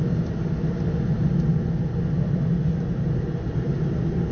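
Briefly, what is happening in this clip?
Cabin noise of a Boeing 747-400 heard from a window seat over the wing during the last of the approach and the landing roll.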